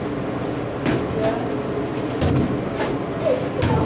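Three short thuds about one and a half seconds apart, the last two the loudest, made while a broadsword form is practised on a matted studio floor.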